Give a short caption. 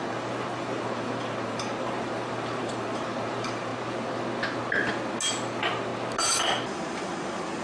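A metal spoon scooping sugar from a ceramic sugar pot into a small metal cup. There are faint scrapes and taps.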